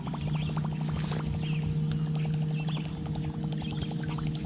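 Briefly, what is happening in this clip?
Steady low hum of the boat's bow-mounted electric trolling motor.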